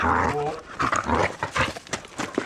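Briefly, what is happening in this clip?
An animal's calls.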